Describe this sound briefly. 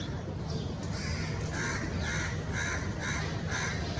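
Indian bullfrogs (Hoplobatrachus tigerinus) calling.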